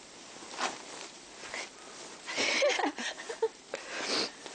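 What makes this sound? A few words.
dog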